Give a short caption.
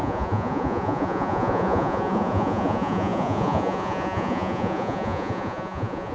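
Car traffic on a wet road.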